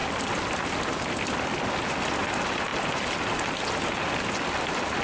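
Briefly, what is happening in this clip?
Steady rainstorm: a dense, even patter of raindrops falling without a break.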